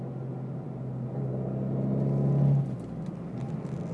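Abarth 500's turbocharged 1.4-litre four-cylinder with a Record Monza exhaust, heard from inside the cabin, pulling under load with its drone slowly growing louder and a little higher. About three seconds in the sound drops off abruptly to a quieter, steady run, with a few faint clicks just after.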